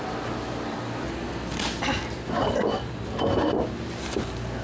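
A raw skate being handled and set down on a cutting board: a sharp knock about one and a half seconds in, then two louder rustling, slapping bursts around the middle, and a couple of light clicks, over a faint steady background hum.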